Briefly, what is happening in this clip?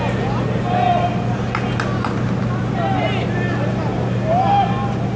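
Softball field ambience: scattered distant shouts and chatter from players and spectators over a steady low hum.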